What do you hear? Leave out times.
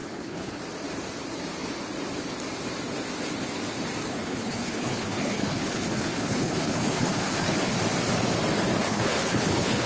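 Rainwater runoff gushing under strong pressure from a drain pipe into a concrete channel and churning there, a steady rushing of water.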